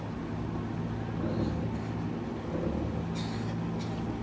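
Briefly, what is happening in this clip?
A passenger boat's engine running with a steady low hum as the boat moves through the harbour.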